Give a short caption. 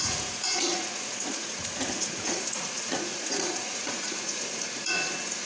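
Chopped garlic sizzling in hot oil in a thin metal wok, stirred with a metal spatula. The spatula's repeated clanks and scrapes against the wok ring out over a steady sizzle.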